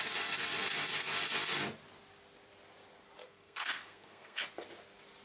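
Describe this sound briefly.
Electric arc welding on a steel bar.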